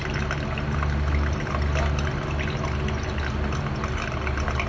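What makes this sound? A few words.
pouring water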